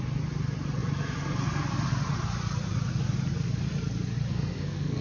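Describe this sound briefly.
A motor vehicle's engine running as a steady low hum.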